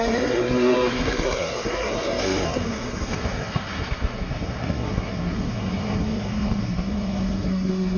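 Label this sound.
motorcycle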